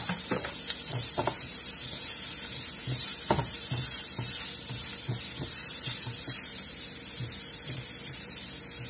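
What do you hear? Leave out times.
Diced garlic in oil in a stainless-steel pan starting to sizzle as the pan heats, the hiss growing louder.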